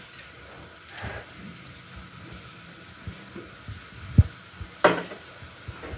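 Ghee sizzling faintly around the edges of a corn-flour and jaggery roti cooking on a tawa. A sharp knock about four seconds in, then two shorter clinks.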